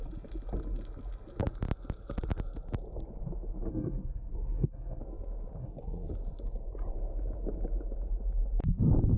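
Underwater rumble and gurgling picked up through a diving camera, with scattered small clicks. About eight seconds in comes a sharp crack, then a loud low rush of water and bubbles lasting about a second: a speargun shot.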